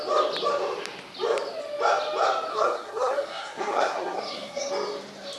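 Puppies play-fighting over a toy, giving long drawn-out whines mixed with quick bursts of yips and barks.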